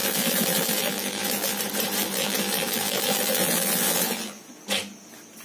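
Industrial sewing machine stitching a fabric bag panel in a fast, rapid-stroke run of about four seconds, then stopping. A single short click follows about a second later.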